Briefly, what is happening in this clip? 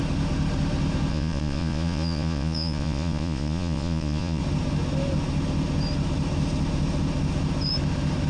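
Vehicle engine idling steadily with a low hum.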